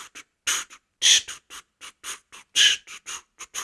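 A man sounding out a drum beat with his mouth: quick, hissy percussive mouth sounds, about fourteen irregular strokes, imitating the drummer's steady pattern.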